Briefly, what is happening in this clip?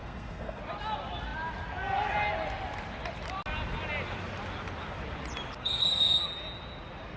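Sounds of an outdoor youth football match: players and spectators shouting and calling over a steady low rumble.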